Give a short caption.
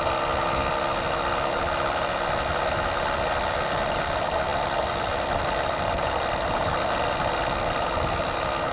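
Small engine of a motorized bicycle running steadily at cruising speed, its pitch holding nearly level, with rough wind noise underneath.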